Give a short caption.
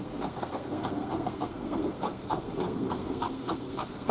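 Saddle-tank steam locomotive (Port Talbot Railway 0-6-0ST No. 813) working a train, heard from a coach, its exhaust beating quickly and evenly over the run of the wheels on the rails.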